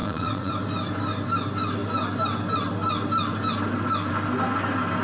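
A bird calling in a quick series of short falling notes, about three a second, stopping about four seconds in, over a steady low hum.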